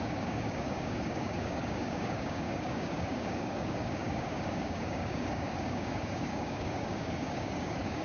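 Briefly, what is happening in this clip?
Steady rushing of water pouring over a dam's spillway, loud and unbroken throughout.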